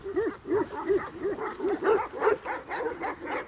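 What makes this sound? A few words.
dog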